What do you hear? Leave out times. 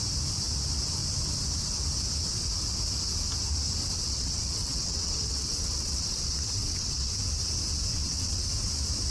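Steady, high-pitched chorus of night-singing crickets and other insects, unbroken throughout, over a low rumble.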